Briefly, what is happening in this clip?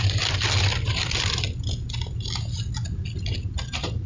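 Crackling and clicking kitchen handling noises.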